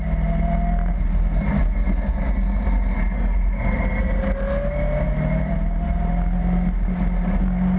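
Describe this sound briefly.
Mazda RX-7 rotary engine in a Caterham Seven pulling hard, its note climbing and dropping with each gear change.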